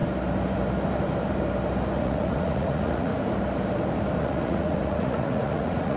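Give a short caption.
JCB backhoe loader's diesel engine running steadily while the backhoe arm digs soil.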